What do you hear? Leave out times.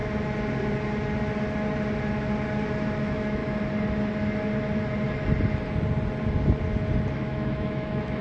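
A large cruise ship's machinery hum carrying across the harbour, a steady drone of several held tones as the ship passes. Wind gusts on the microphone a few times.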